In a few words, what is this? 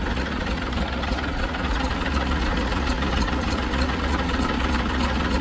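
diesel engine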